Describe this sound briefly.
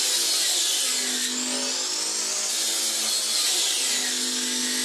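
Table saw (a circular saw blade set through a wooden bench top) running steadily while a sheet of laminated particle board is fed through it and cut. Its hum shifts in pitch a few times over a continuous cutting hiss.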